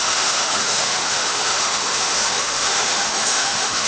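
Steady airflow hiss from a laminar flow hood's blower, with a faint tick about three and a half seconds in.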